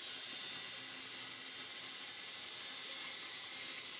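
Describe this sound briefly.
Large band saw running with a steady high-pitched whine and hiss as a log is fed through the blade.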